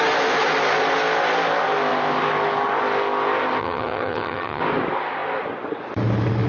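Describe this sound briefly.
Drag-racing cars' V8 engines running hard down the strip, loud throughout.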